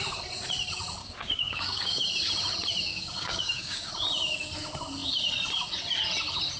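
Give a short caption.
Birds calling outdoors.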